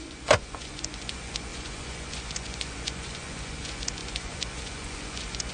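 Vinyl-record crackle: a steady faint hiss dotted with small irregular pops, with one louder pop about half a second in.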